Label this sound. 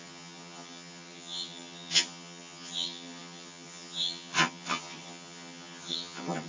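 boat knocks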